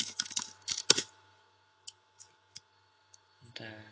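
Fast typing on a computer keyboard for about a second, ending in one louder keystroke, then a few faint, spaced-out clicks.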